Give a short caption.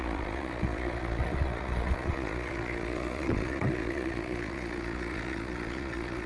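Tata Nexon's front door opened by its handle.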